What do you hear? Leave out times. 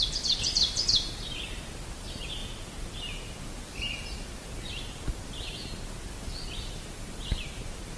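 Birds chirping in woodland.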